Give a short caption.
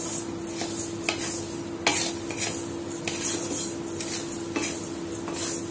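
Wooden spatula stirring and scraping grated coconut and sugar around an aluminium kadai on a low flame, with frequent light knocks of the spatula against the pan.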